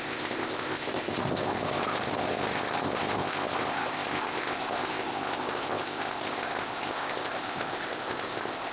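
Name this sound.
rain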